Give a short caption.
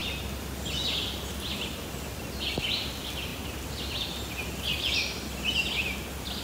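Birds calling in a leafy forest: many short, high chirps and calls overlapping without a break, over a low steady hum.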